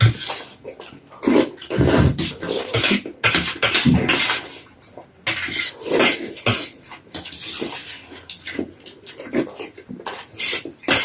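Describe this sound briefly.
Metal forks clinking and scraping on steel plates while two people eat noodles, with wet slurping as noodles are sucked in, in many short, irregular sounds.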